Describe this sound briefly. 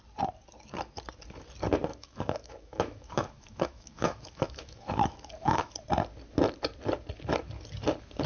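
Biting and chewing a flat bar of white chalk: sharp crunches as pieces snap off.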